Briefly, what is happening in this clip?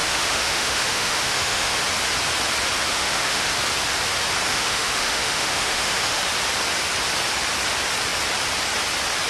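Steady, even hiss of noise with no drumbeats in it, slowly getting quieter.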